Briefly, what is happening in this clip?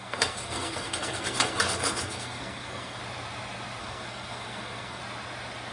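Gravy bubbling and sizzling around whole sage leaves in a stainless steel sauté pan on a gas burner, as a steady hiss over a low hum.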